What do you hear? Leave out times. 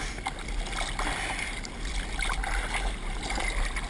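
Lake water lapping and gurgling against a windsurf board close to the microphone.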